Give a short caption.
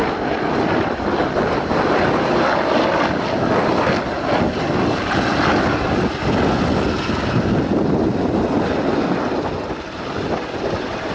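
AH-64E Apache attack helicopter flying, a loud steady rush of rotor and turbine noise, with wind buffeting the microphone.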